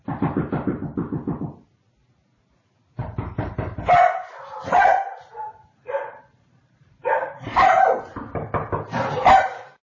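Komondor barking: a low rumble about half a second in, then two bouts of loud barks, the sharpest ones around the middle and near the end.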